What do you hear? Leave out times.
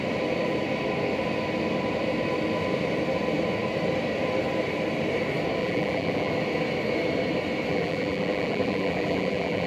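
Propane forge burner running with a steady roar while it brings a steel billet up to forge-welding heat.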